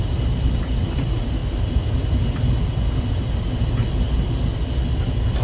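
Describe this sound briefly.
Steady low rumble and hum of a ship's machinery heard inside a cabin, with a few faint clicks of plastic clamp parts being handled.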